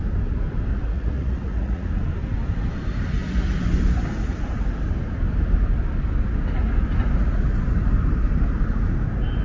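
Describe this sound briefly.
Outdoor street ambience.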